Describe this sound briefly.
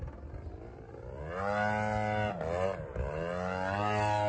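Radio-controlled aerobatic model airplane flying overhead, its engine and propeller drone sweeping up and down in pitch with each pass and throttle change.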